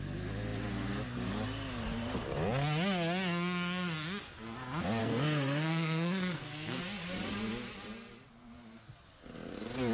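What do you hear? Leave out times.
Youth dirt bike engines revving up and down as riders work along the trail, the pitch rising and falling with the throttle many times over.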